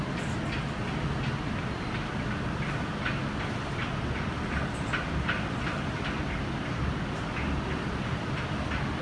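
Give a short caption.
Steady low rumble with a hiss over it, with a few faint clicks.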